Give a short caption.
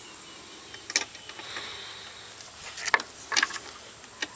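A handful of short, light metallic clicks and clinks, spaced irregularly, from a homemade wooden trebuchet's steel safety chain and rope trigger fitting as they are handled while the trigger is set.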